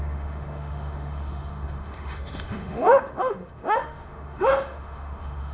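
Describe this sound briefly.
A dog barking repeatedly.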